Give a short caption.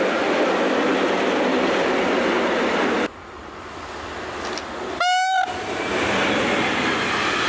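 Trains running past with steady rail and wagon noise.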